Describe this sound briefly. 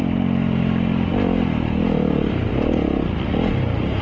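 Dirt bike engine revving up and down continuously with the throttle as the bike rides a twisting trail.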